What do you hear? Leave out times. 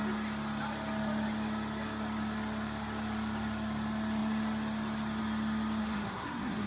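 Eight-wheeled all-terrain vehicle's engine running at a steady speed as it drives.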